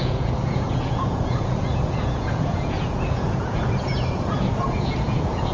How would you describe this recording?
Recorriendo el Camino de Hueso, desde los límites rurales de Mercedes hasta la Ruta Nacional 5